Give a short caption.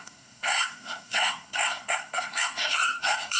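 Quaker parrot (monk parakeet) calling.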